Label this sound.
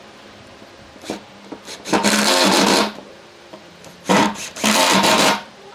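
impact driver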